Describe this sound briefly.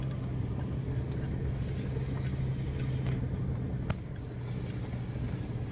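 Car driving on an unpaved gravel road, heard from inside the cabin: a steady low engine and tyre hum.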